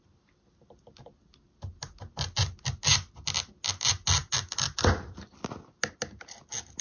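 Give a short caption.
Hand-held glass cutter's wheel scoring a pane of glass.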